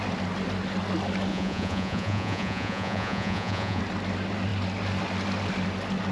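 Twin Mercury outboard motors running slowly at trolling speed, a steady low hum, with water washing past the hull and wind.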